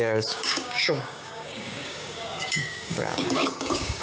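Kitchen utensils and dishes clinking and clattering on a worktop during food preparation, with a short ringing clink near the end.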